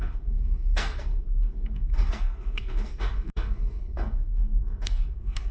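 Handling noise: short irregular rustles and scrapes, about one or two a second, over a low steady electrical hum. There is a sharp click with a brief dropout about three and a half seconds in.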